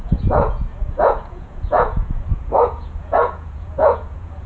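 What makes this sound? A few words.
dog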